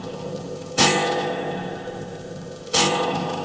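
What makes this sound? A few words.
bell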